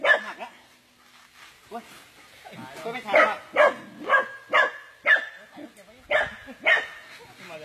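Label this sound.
dog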